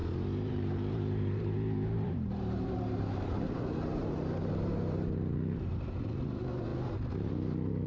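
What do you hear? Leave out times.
Engine of a 100 HP modified Power Wheels 4x4 revving up and down over and over as it is driven hard, heard from close behind, under a constant rushing noise.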